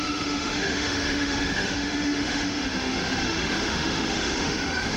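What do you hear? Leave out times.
Koleje Mazowieckie double-decker push-pull train pushed by a Traxx EU47 electric locomotive pulling in past the platform: a steady rumble of coaches rolling on the rails.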